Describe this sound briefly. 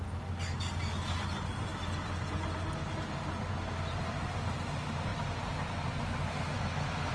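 Shantui crawler bulldozer's diesel engine running steadily under load as it pushes dirt.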